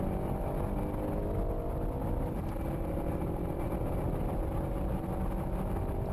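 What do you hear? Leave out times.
Turbocharged four-cylinder car engine at full throttle, heard from inside the cabin, accelerating hard from about 100 to 240 km/h: the revs climb steadily and drop back at each upshift.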